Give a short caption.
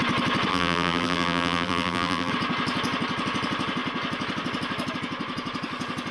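Stage-one Tillotson 212cc single-cylinder go-kart engine: a few short knocks.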